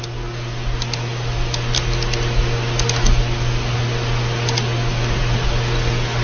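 Scattered clicks of computer keyboard keys and a mouse as a web search is typed and run, over a steady low hum.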